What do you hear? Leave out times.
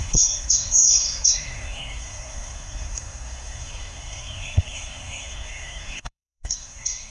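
A songbird singing, faint.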